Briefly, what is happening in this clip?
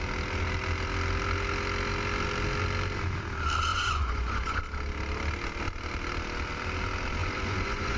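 Clone-class racing kart's single-cylinder four-stroke engine, a Honda GX200 copy, heard onboard at racing speed.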